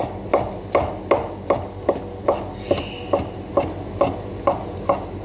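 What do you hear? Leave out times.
Kitchen knife chopping cooked chicken on a wooden cutting board.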